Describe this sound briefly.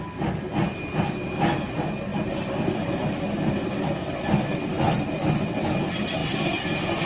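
Flagg Coal Co. No. 75 steam locomotive working under way with a train.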